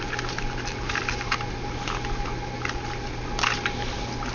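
Light handling noise of a plastic Beyblade launcher and grip: scattered small clicks and rubs, over a faint steady hum.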